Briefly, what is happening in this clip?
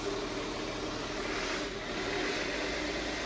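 A truck's Cummins diesel engine idling steadily, with a noisy hiss over the engine note. The driver suspects the noise comes from a leaking or loose pipe at the turbo.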